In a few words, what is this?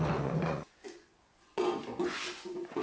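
rolling stand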